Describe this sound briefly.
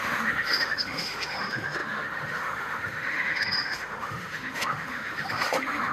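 A hooked carp thrashing at the water's surface by the bank.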